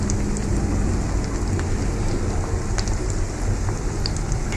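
Batter- and breadcrumb-coated green chillies sizzling as they fry in hot oil in a pan, a steady hiss with scattered small pops and crackles.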